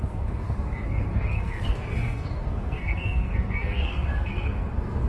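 A songbird singing a quick run of short, rising and falling whistled notes, starting about half a second in and stopping near the end, over a steady low rumble of outdoor background noise.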